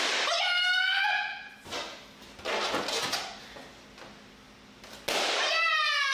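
Sharp smacks of a kitchen knife swung against an inflated rubber balloon, at the start and again about four and a half seconds in, each followed by a loud wordless yell; the second yell falls in pitch. A softer knock comes about one and a half seconds in.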